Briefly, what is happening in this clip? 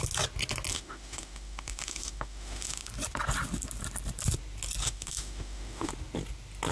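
Close-up handling sounds from hands working an object near the microphone: irregular soft clicks and crinkles.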